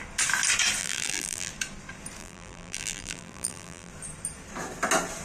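Scattered light metallic clinks and taps from a stainless steel bowl of chopped spinach being handled. Several come in the first second or so and a few more near the end.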